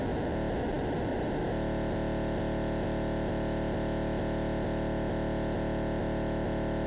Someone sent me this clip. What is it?
Sound effects > Other
Strange FM Noise (SDR Recording)
Strange FM noise recorded with a Nooelec RTL-SDR USB stick using GQRX software on Linux. Recorded at approximately 466 MHz. Contains only noise.